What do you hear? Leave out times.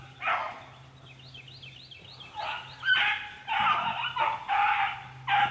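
Beagles baying on a rabbit's trail: a steady run of drawn-out, pitched cries from several hounds at different pitches, overlapping, with short pauses between bursts.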